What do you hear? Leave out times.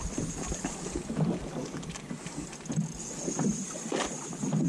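Waves slapping and knocking irregularly against the hull of a small boat drifting on open water.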